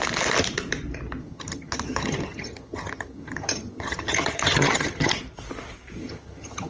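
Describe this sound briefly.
Thin plastic fruit-snack pouch crinkling as it is handled.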